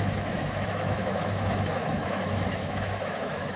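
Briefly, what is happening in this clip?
Kubota DC-60 combine harvester's diesel engine running steadily under load while it cuts and threshes rice, with the clatter of its threshing machinery.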